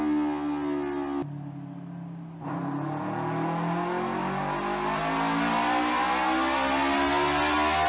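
Kawasaki Ninja 250 FI parallel-twin engine with a full-system aftermarket exhaust, run on a chassis dyno. It holds steady revs, drops off abruptly for about a second, then pulls with revs climbing steadily to the end.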